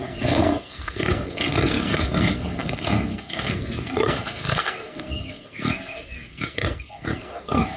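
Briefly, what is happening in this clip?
Domestic pigs in pens making short, irregular grunting sounds.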